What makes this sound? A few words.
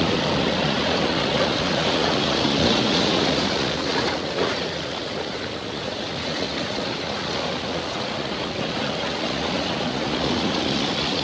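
surf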